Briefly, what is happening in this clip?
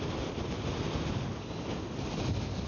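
Wind buffeting the microphone: a steady, gusting low rumble with no distinct events.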